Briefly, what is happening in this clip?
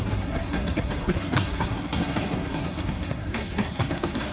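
Freight cars of a Wheeling & Lake Erie train rolling past in a steady, unbroken run, steel wheels clicking over the rail joints over a low rumble.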